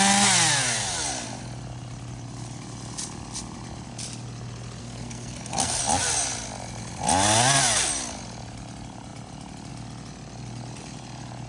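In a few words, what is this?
chainsaw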